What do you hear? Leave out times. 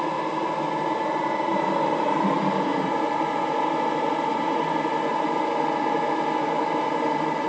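CNC milling machine spindle running at speed with a steady high whine, the tool spinning free next to the work.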